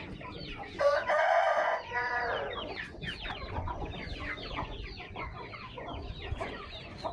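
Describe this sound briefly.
A flock of Aseel chickens clucking and calling continuously in many short, falling calls.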